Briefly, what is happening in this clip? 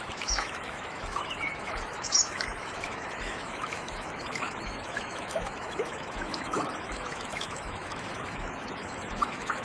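Fast, shallow river flowing steadily: an even rush of water, with small splashes and ticks scattered through it.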